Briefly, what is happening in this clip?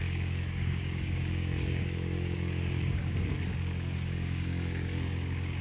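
An engine idling at a steady, unchanging speed, a constant low hum that runs on without a break.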